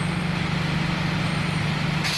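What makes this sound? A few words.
metal shredder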